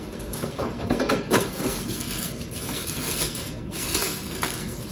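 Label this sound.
plastic packaging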